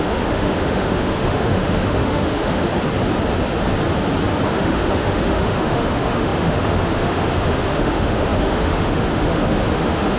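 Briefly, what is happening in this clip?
Mountain stream rushing over boulder rapids into a pool: a steady, unbroken rush of water.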